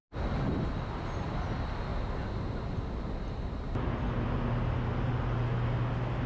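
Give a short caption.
Busy city street noise: traffic running and a background of indistinct voices.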